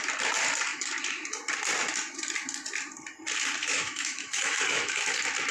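Crinkling and crackling of a small plastic snack packet being torn open and fingered through, a dense run of fine crackles with a short lull about three seconds in.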